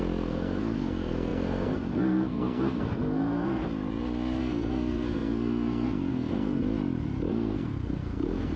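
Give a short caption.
Dirt bike engine running under way, its revs rising and falling continually as the bike is ridden.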